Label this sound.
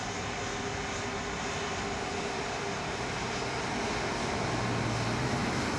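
jet airliner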